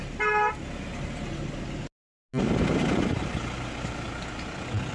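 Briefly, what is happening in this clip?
Car driving on a winding hill road, heard from inside: steady engine and tyre noise.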